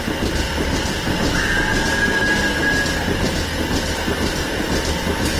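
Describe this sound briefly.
Milking parlour machinery running: the milking system's steady low hum with repeated faint ticking of the pulsators.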